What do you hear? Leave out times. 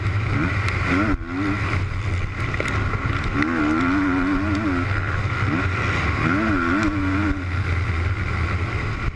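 Motocross bike engine heard from onboard, revving up and dropping back again and again as the rider accelerates out of and shuts off into corners.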